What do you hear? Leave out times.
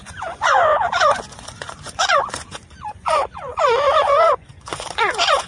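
Grey francolins (teetar) calling.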